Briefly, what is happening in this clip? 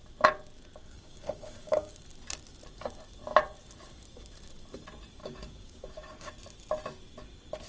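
Chopsticks clicking and tapping in a frying pan as cubes of food are set out.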